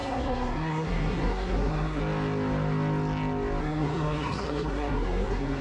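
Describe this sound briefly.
Lowered Chevrolet Silverado pickup's engine held at high revs while its rear tyres spin in a smoky burnout.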